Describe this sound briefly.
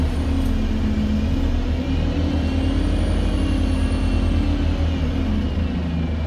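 Alexander Dennis Enviro200 MMC bus under way, heard from inside.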